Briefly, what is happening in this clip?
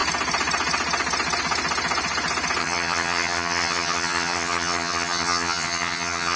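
Eicher 5660 tractor's diesel engine running hard with a rapid, steady clatter, heard close up, as the mired tractor tries to drive out of deep mud.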